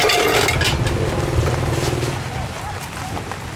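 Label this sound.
crowd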